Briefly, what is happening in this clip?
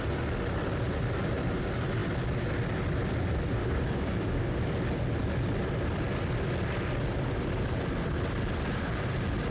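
Rocket engine firing on a test stand during a long-duration hot-fire test: a loud, steady, unchanging noise with plenty of low rumble in it.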